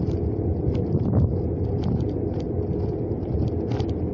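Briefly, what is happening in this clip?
Steady low rumble of a vehicle driving along a road, mostly road and tyre noise, with a few light clicks or knocks scattered through.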